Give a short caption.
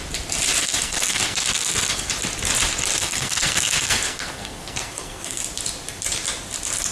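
A small cardboard box being opened and unpacked by hand: scattered taps and clicks of cardboard and small parts being handled.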